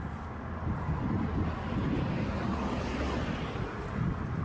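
Wind rumbling on the microphone of a moving bicycle, with a car passing close alongside: its tyre and road noise swells about halfway through and fades as it pulls ahead.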